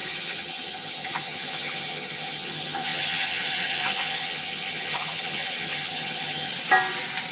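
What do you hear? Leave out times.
Raw chicken pieces sizzling as they are dropped into hot oil with ginger and garlic in a stainless steel pot.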